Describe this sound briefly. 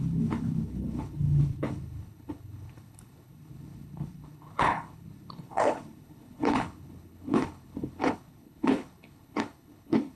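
Dry meringue coated in sour cream crunching as it is bitten and chewed.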